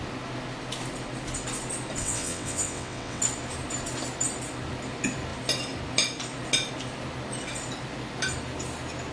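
Metal forks clinking and scraping against plates and a bowl while two people eat: a scattered string of short, sharp clinks, with a quick double clink near the end.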